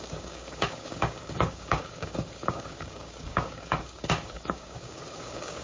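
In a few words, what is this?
cooking pot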